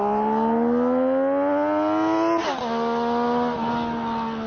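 Yamaha Raptor 700 sport quad's single-cylinder engine accelerating on pavement, its pitch climbing steadily for about three seconds. A sharp click and drop in pitch follow at an upshift, then it runs on at a steady pitch.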